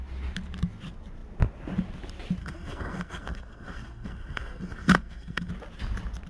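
Mercedes-Benz Citaro G articulated city bus standing with its diesel engine idling: a low, steady hum. A few sharp knocks cut through it, the loudest about five seconds in.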